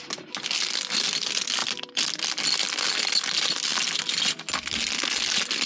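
Clear plastic parts bag crinkling and crackling continuously as it is handled and pulled open and LEGO bricks are taken out of it.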